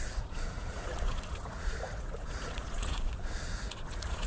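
Wind buffeting the microphone with a steady low rumble, over small waves washing at the shoreline, with a few light clicks near the end.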